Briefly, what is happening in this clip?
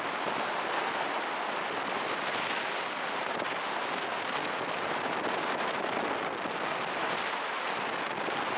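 Steady rush of wind buffeting the microphone and water hissing past the hull of an aluminum motorboat running over choppy sea.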